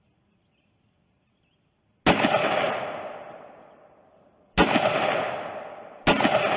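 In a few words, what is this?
rifle gunshot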